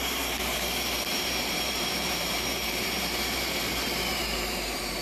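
Vacuum dust extractor running steadily, drawing air through the router fence's dust hose, a steady whir with a high whine that slides slightly lower in pitch near the end.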